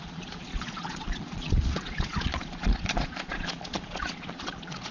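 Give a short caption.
Water trickling and dripping around a woven bamboo fish trap standing in shallow water, with many small irregular splashes and drips.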